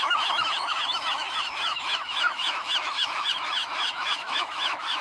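A colony of western gulls calling: many overlapping cries and squawks, several a second, in a dense unbroken chorus.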